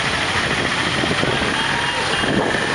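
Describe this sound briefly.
Busy street traffic: motorcycle, scooter and car engines running, with people talking in the background.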